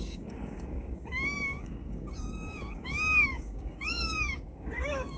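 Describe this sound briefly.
Newborn kittens mewing.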